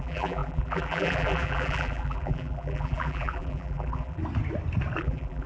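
A dog launching off the pool steps into the water with a splash about half a second in, then lighter sloshing and splashing of water as it paddles.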